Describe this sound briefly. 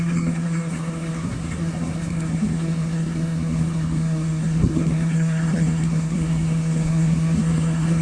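Crawler bulldozer's diesel engine running steadily while it pulls two pickup trucks through deep mud.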